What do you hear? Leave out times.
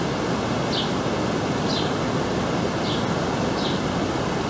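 Outdoor garden ambience.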